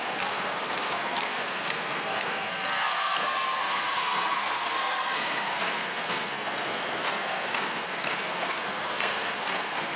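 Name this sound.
crowd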